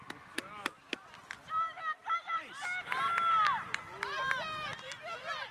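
Field hockey sticks clacking against each other and striking the ball in a series of sharp knocks. High voices shout and call over them, loudest in one long drawn-out call about three seconds in.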